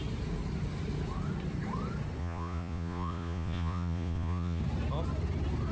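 A Honda Super Dream's single-cylinder four-stroke engine idling with a steady low hum. Over it, a high chirp repeats about every half second, seven times or so.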